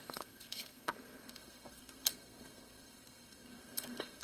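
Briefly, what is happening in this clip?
Scattered light clicks and taps of a hex driver turning the motor-mount screw on an RC truck, tightened against a strip of paper wedged between the pinion and spur gears to set the gear mesh.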